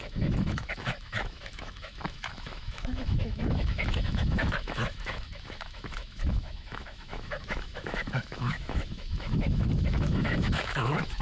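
Shetland sheepdog panting as it trots on a leash, with quick footsteps on the paving. A brief, sharp, high sound comes just before the end.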